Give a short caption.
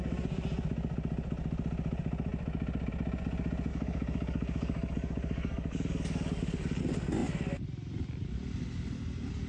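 Motocross bike engines.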